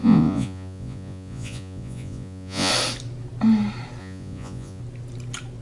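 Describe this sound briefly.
People chewing crisp, sauce-coated sauce-katsu rice crackers, small crunches running on throughout. A short hum falling in pitch.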